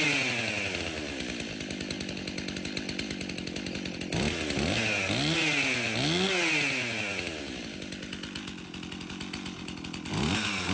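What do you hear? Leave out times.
Stihl MS 261 M-tronic 50 cc two-stroke chainsaw being pull-started: several short pulls on the starter cord.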